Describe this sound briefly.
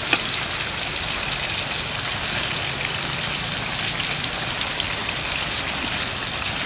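Whole chicken deep-frying in hot oil in a wok.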